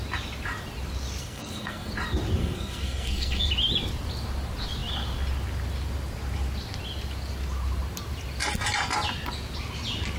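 Birds chirping and calling over a low steady hum, with a brief loud burst of sharp sounds about eight and a half seconds in.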